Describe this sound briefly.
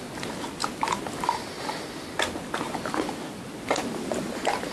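Akita puppy chewing and smacking its mouth on sticky food.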